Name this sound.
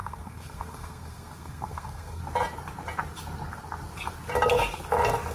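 frying pan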